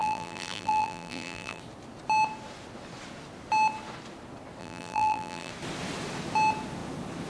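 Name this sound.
heart monitor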